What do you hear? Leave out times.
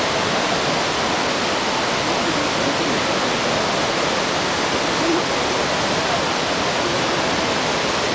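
Loud, steady rush of a waterfall: the 25 m Otodome Falls plunging into its pool, loud enough to drown out speech.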